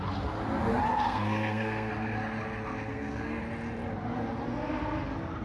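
Drift cars under hard throttle, their engines held at high revs while the tyres squeal and scrub as the cars slide through the course. The engine note is loudest about half a second in, then holds fairly steady.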